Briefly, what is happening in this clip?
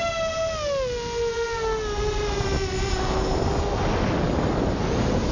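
Electric motor and propeller of a small FPV aircraft whining over constant wind rush on the onboard microphone.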